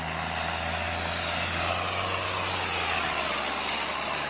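Large John Deere tractor driving past on a paved road, its diesel engine running steadily with tyre noise, the pitch falling as it passes close by.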